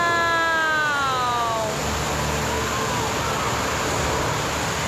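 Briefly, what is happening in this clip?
Steady rush of a fountain's water curtain cascading around its base.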